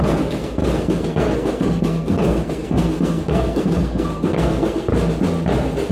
Leuven, Belgique - Gay pride parade
Gay pride parade passes through the city, with drums and whistles.
Leuven, Belgium